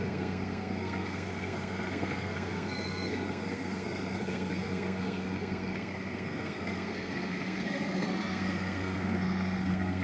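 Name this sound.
combine harvester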